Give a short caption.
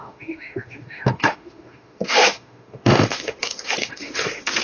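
Cardboard trading-card box and its cards being handled: a string of short tearing and rustling scrapes as the box is tipped over and packs are pulled out.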